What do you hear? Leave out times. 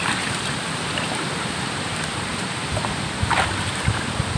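Steady outdoor hiss with a few brief splashes and swishes of shallow paddy water as a person works among rice seedlings and wades through the flooded field.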